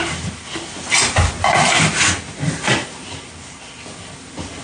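Hand handling of a small hard plastic airsoft gun part: a run of clicks and rubbing as it is worked and fitted by hand, busiest in the first half, then quieter.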